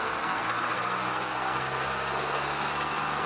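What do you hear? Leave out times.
A car engine heard from inside the cabin, with road noise from tyres on a wet road.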